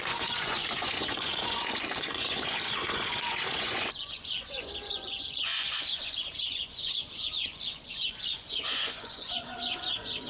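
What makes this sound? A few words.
running water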